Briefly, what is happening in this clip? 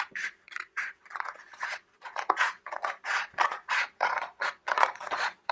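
Scissors cutting through a sheet of cardstock along a diagonal line.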